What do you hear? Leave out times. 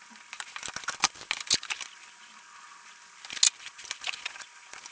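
Handling sounds of hand tools, wires and a small circuit board at a workbench: light clicks, taps and rustles.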